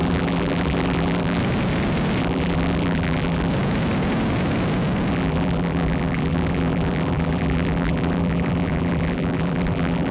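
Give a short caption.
Reynard single-seater racing car's engine running hard at speed, recorded onboard and loud, over a dense rushing hiss.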